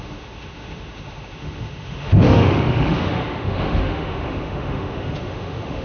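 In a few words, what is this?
thunderstorm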